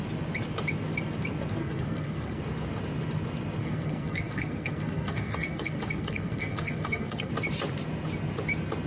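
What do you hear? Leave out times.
A small bird chirping in quick runs of short, repeated high notes, several bursts with pauses between, over a steady low hum.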